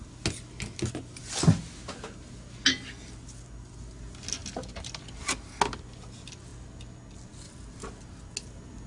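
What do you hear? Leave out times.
Irregular sharp clicks and clacks of small plastic parts and a metal tool being handled while a Logitech G903 wireless gaming mouse is taken apart, the shell and internals knocking and snapping as they are worked loose.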